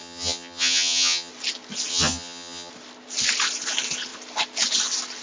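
Bubble wrap and plastic packing crinkling and rustling in irregular bursts as they are pulled off a full-size football helmet, with one soft knock about one and a half seconds in.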